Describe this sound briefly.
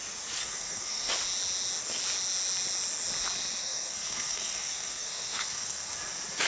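Forest ambience: a steady high-pitched hiss of insects.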